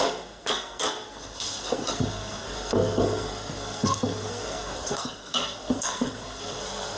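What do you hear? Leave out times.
Metal spoon stirring and knocking in a stainless steel cooking pot, with repeated clinks of steel utensils against pots and lids over a steady hiss.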